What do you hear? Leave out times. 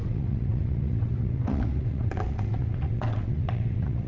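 Plastic air filter box cover being pushed and worked by hand onto the housing of a 2015 Ford Focus: a few sharp plastic clicks and knocks.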